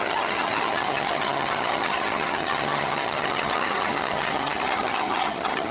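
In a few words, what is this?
bulldozer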